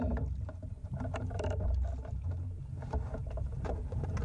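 Steady low rumble on board a small outrigger fishing boat, with scattered knocks and clicks.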